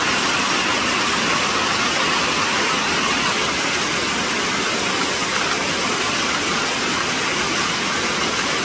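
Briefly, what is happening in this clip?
Rain falling steadily on leaves and palm fronds, an even hiss.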